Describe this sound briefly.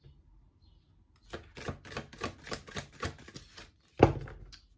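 Magdalene Oracle cards being shuffled by hand.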